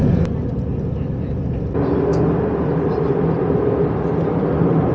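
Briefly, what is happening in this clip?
Jet airliner cabin noise heard from a window seat: a loud, steady roar and rumble of the engines at takeoff thrust on the runway and in the climb. After several abrupt edits it drops to a quieter cabin noise.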